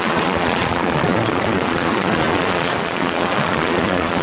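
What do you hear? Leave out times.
Fast-flowing floodwater of a river rushing steadily, a dense, even wash of water noise with no breaks.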